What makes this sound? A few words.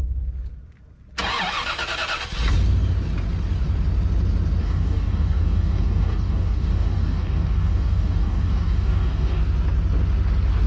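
car engine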